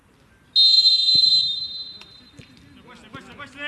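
Referee's whistle blown once for kickoff: a single shrill blast that starts sharply about a second in, holds for about a second and trails off. A dull thud of the ball being kicked comes during the blast, and players' shouts follow near the end.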